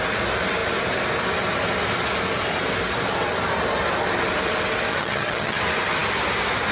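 Kärcher wet-and-dry vacuum cleaner running steadily in water mode, its floor nozzle sucking up standing water from a tiled floor.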